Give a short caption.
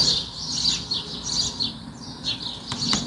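Metal teaspoon stirring sugar into plain yogurt in a plastic pot, with rapid light clicks and scrapes of the spoon against the pot's sides. Birds chirp faintly in the background.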